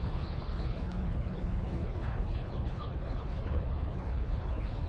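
Indistinct background voices over a steady low rumble outdoors, with no single sound standing out.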